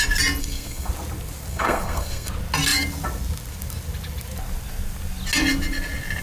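A metal utensil clinking against cookware: about half a dozen separate sharp clinks, each with a short ring.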